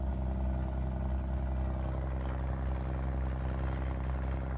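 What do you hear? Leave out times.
M35A2 deuce-and-a-half's multifuel diesel engine running steadily as the truck pushes through deep flood water, with the rush and splash of its bow wave.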